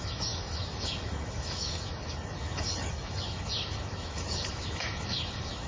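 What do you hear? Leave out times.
Small birds chirping again and again over a low steady rumble.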